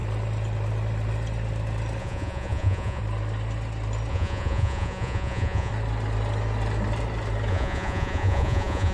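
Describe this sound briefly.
Massey Ferguson tractor's diesel engine running steadily with a low, even hum.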